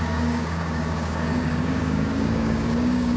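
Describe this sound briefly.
Heavy diesel truck engines labouring up a wet hill, with a vehicle passing close.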